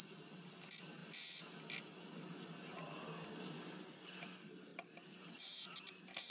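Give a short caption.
Cicada giving short, loud buzzing squawks when prodded with a pen, about eight in two clusters, the disturbed insect's distress call.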